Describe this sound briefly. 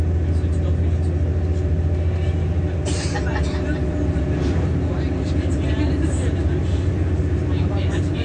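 Steady rumble inside a moving diesel regional train.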